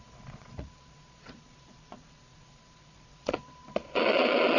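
Midland 77-810 CB radio's loudspeaker giving a faint steady test tone, heard only faintly because the signal generator sits on another channel, while the rotary channel switch is clicked round. About four seconds in, a loud rush of FM receiver hiss bursts from the speaker for a little over a second.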